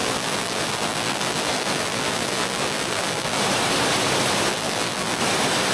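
Rain-swollen waterfall pouring down a sandstone bluff: a steady, hiss-like rush of falling and splashing water with little low rumble.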